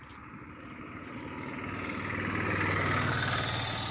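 Auto-rickshaw passing close by: its small engine and tyre noise grow louder, peak about two and a half seconds in, then fade.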